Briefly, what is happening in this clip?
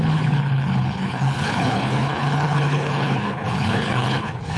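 Engines of two full-size demolition derby cars revving hard, rising and falling in pitch over and over as the cars shove against each other, locked together.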